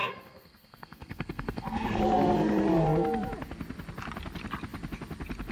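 Toy helicopter's rotor sound, a fast, even chopping, with a dinosaur roar about one and a half seconds in that falls in pitch at its end and is the loudest sound.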